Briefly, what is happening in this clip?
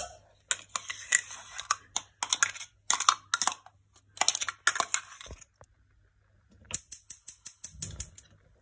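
Steel spoon scraping and clinking against a steel container as thick vegetable purée is scraped out.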